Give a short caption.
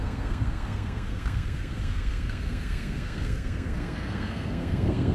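City road traffic on wet roads: cars passing and pulling away, with tyres hissing on the wet surface.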